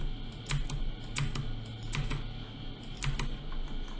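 Irregular clicks of a computer keyboard and mouse, several coming in quick pairs, as values are entered in software.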